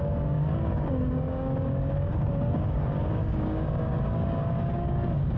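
Big-turbo BMW M140i's tuned 3.0-litre straight-six, running about 36 psi of boost, accelerating hard at full throttle, heard from inside the cabin. The engine note drops at an upshift about a second in, then climbs slowly and drops again at another shift near the end.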